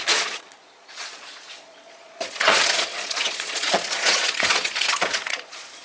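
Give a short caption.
Plastic packaging of frozen food crinkling and rustling in irregular bursts as packages are handled and pushed into a freezer drawer.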